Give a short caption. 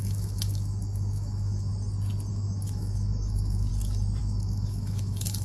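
Baby macaque biting and chewing a cicada, giving scattered sharp crunches and clicks, a few louder than the rest.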